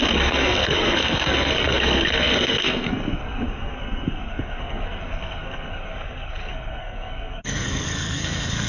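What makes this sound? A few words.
eggshells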